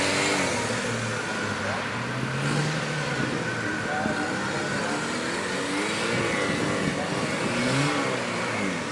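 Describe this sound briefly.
Off-road 4x4 engines revving hard in a mud pit, the revs rising and falling again and again as the vehicles claw through mud and climb the banks, over a broad rushing noise.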